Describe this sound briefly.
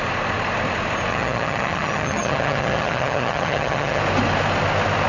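Large trucks' engines idling, a steady rumble.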